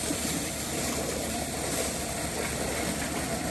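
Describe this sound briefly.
An engine running steadily, with a few brief clatters of maize kernels poured against aluminium basins.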